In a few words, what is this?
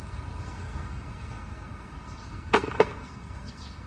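plastic waterer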